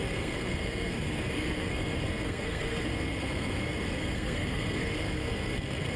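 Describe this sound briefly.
Electric motor and propeller of a foam FPV plane in flight: a steady whine over heavy wind rush on the onboard camera.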